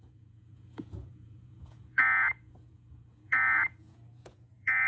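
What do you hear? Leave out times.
Emergency Alert System end-of-message data bursts played through an iHome clock radio's speaker.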